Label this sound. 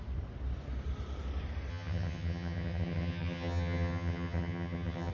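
wind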